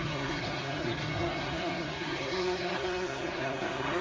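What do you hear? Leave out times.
OS 160 two-stroke engine of a radio-controlled Yak aerobatic model plane running in flight, holding a steady pitch with small shifts for most of the time.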